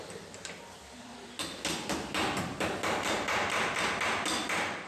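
Hammer blows on steel as a centrifugal pump's shaft is knocked out of the pump: a rapid, even run of about fourteen sharp metallic strikes, about four a second, starting a little over a second in.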